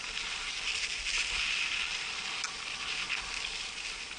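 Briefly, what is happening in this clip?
Mountain bike ridden over a rough dirt trail: a low rumble from the tyres and frame with scattered sharp knocks and rattles from the bike. Steady high chirring of insects, such as crickets, runs underneath.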